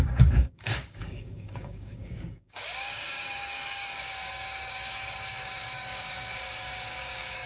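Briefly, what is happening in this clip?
A few sharp knocks.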